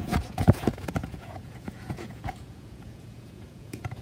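Light handling taps and rustles over the first two and a half seconds or so, then faint room tone.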